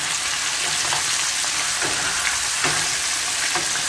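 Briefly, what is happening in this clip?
Whole grunt and yellowtail snapper deep-frying in hot vegetable oil in a wok: a steady crackling sizzle.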